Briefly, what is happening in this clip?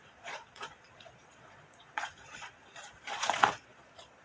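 A person eating fried chicken by hand: faint short bursts of chewing and mouth clicks as meat is pulled off the bone and eaten, about five bursts.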